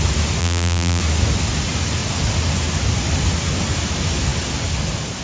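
Waterfall: a steady, even rush of falling water.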